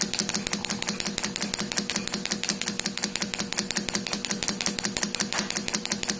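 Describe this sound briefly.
Single-cylinder solenoid model engine running, its plunger clacking in and out of the coil as it turns the crank and flywheel.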